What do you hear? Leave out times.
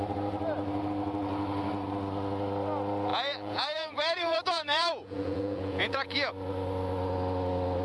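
Yamaha FZ6's inline-four engine running steadily at road speed, its pitch drifting slowly up and down with the throttle.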